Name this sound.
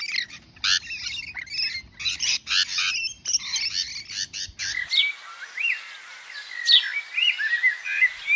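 lorikeet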